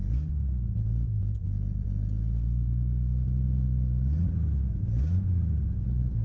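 1967 Ford F250's V8 engine running under load, heard from inside the cab, its pitch rising briefly about half a second in and again around four and a half and five and a half seconds in as it is revved.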